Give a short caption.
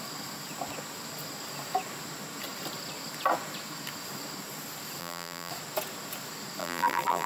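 Dry wooden sticks knocking together now and then as firewood is handled and laid on a small pile.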